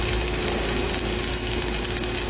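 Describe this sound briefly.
Flux-cored arc welding on a vertical butt joint.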